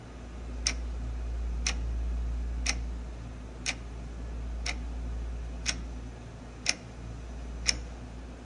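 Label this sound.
clock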